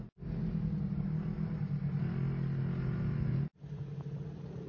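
Polaris RZR side-by-side engine running steadily while under way, heard from onboard, with two brief dropouts.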